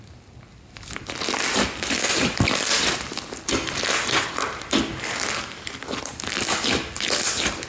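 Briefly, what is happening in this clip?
Hands squishing, stretching and poking clear slime loaded with foam beads and glitter: a stream of sticky crackles and small pops.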